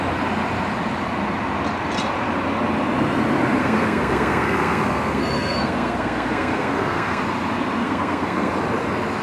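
Diesel engine of a Lännen 8600C backhoe loader running under hydraulic load as the backhoe digs and lifts its bucket, the engine note swelling briefly about three and a half seconds in.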